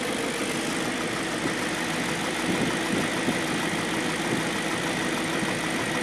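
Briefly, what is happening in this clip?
BMW M62B44TU 4.4-litre V8 idling with its new timing chain tensioner fitted; a knocking sound from the left side of the engine is the only noise left.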